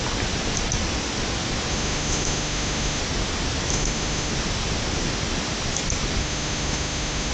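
Computer mouse clicking: about five faint double ticks of press and release, one to two seconds apart, over a steady background hiss.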